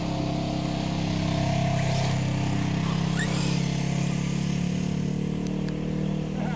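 Side-by-side UTV engine running at low speed as it drives by on a dirt road, a steady low hum that grows louder about one and a half seconds in and eases off slowly.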